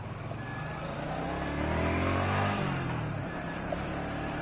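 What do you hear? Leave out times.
Motorcycle engine heard from the rider's seat: running quietly.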